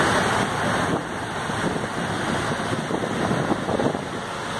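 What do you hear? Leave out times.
Floodwater rushing and splashing steadily as a diesel locomotive ploughs through it and pushes a bow wave, with wind buffeting the microphone.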